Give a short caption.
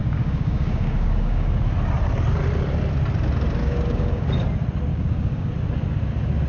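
Cars and motorcycles driving past on a mountain road, each one swelling and fading, about five passes in all, over a steady low engine hum.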